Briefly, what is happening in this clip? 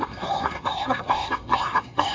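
Chickens clucking.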